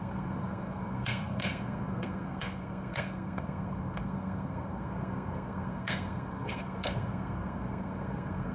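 Tteokbokki sauce boiling in a frying pan, with scattered sharp pops of bursting bubbles over a steady low hum. The pops come in a cluster in the first half and once more loudly later.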